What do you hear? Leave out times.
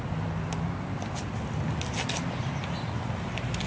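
Paper seasoning packets being torn open and shaken out.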